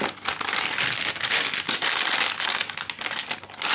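Foil toy packets and a paper magazine being handled on a table, crinkling and rustling irregularly as they are moved and the magazine is spread open.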